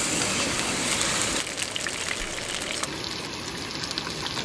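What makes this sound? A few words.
frying steak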